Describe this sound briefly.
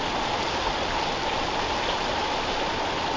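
Thin streams of water falling off a rock ledge and splashing steadily into a shallow pool below.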